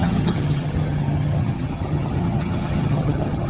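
Off-road 4x4 vehicle's engine running steadily at low revs, a continuous low drone with a slight dip about one and a half seconds in.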